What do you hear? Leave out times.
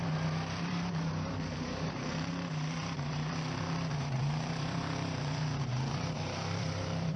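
Monster truck engine revving hard, its pitch rising and falling again and again as the truck spins and tears around the dirt arena, with a few brief drops off the throttle.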